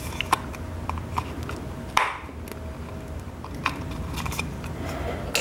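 Thin aluminium can rim being bent over with a small hand folding tool: faint crinkling and scraping with a few small clicks, and two sharp clicks, one about two seconds in and one near the end.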